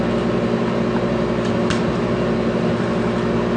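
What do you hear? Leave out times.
Microwave oven running while it heats: a steady hum with a fan-like hiss.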